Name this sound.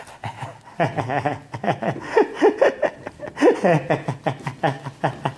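laughter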